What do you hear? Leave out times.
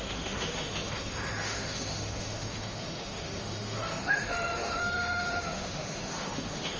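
A rooster crowing.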